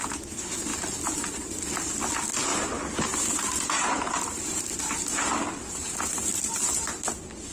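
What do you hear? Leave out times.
Dry sand-cement clumps crumbling and crunching between gloved hands, with powder and grit falling back into a plastic tub. Irregular crackling.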